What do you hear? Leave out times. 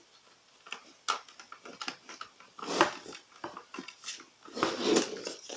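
Hard plastic clicks and knocks as a toy RC stunt car is handled and turned over, mixed with short, irregular noisy bursts.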